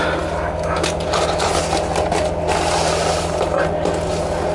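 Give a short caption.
Scrunched newspaper crackling and rustling in short, scattered crinkles as a model hill is pressed and shaped by hand.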